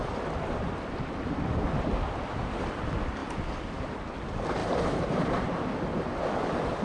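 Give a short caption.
Sea surf washing against shoreline rocks, with wind buffeting the microphone.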